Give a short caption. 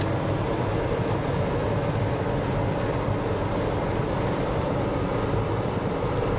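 Steady engine and road noise inside the cab of a moving motor vehicle on a paved road.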